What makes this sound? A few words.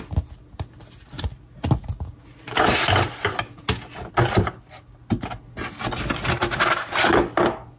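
foam packaging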